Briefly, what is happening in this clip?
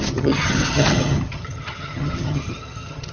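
Plastic card supplies (penny sleeves and top loaders) being handled on a tabletop: intermittent rustling with light clicks and knocks.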